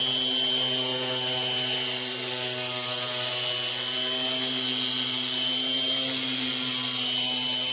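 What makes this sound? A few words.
polisher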